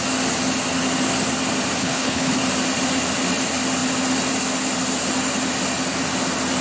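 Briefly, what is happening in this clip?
A standing electric locomotive running its blowers and auxiliary machinery: a steady whirring hum with one constant low tone.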